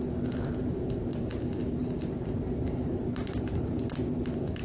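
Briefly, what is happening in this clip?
Wood campfire crackling quietly.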